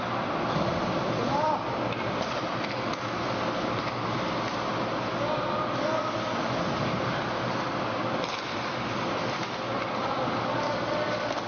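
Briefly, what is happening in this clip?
Ice hockey game sound in an indoor rink: a steady hubbub of indistinct voices from players and spectators, with skates scraping on the ice and a few sharp clacks of sticks and puck.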